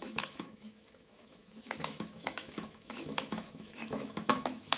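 Spiced boiled potato mash being rubbed by hand over a flat metal grater on a steel plate: irregular scraping strokes with sharp clicks, pausing for about a second near the start.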